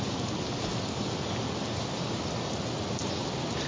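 A steady hiss of outdoor ambient noise, even and rain-like, with a few faint ticks.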